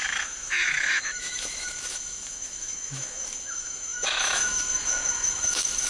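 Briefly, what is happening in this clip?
Harsh macaw squawks.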